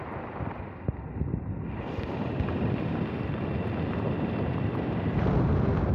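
Wind buffeting and rushing over the microphone while riding at speed, with the rumble of the moving vehicle underneath; it gets louder about five and a half seconds in.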